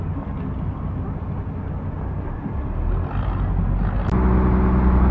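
Engine of a kempang passenger motorboat running with a low rumble. About four seconds in, after a click, it runs louder and steadier.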